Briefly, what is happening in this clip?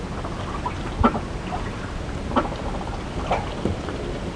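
A mallard drake's webbed feet tapping and scuffing on a plastic deck. There are scattered soft taps.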